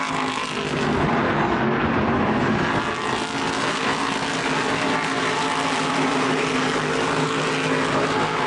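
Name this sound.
race car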